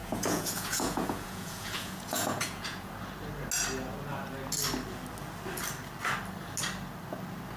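A spoon clinking and scraping against a metal can in short, irregular clicks while baking soda is scooped out of it.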